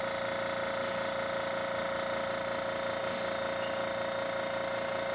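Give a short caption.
Small electric air compressor running steadily under load with an even, unchanging hum, pumping its pressure up toward its 19-bar cut-off.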